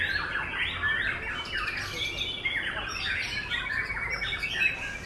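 Many white-rumped shamas singing at once: a dense, unbroken mix of short, fast rising and falling whistled phrases overlapping one another.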